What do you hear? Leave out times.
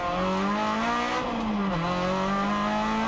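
Rally car's newly fitted engine heard from inside the cabin, held at high revs under load. The note dips sharply and climbs back several times as the driver lifts and changes gear.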